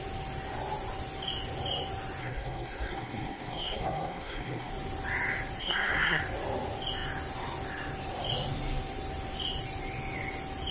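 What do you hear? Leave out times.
Insects trilling in a steady high-pitched drone.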